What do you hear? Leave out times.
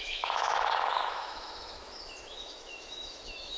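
Forest birdsong: several birds chirping and trilling in high notes throughout.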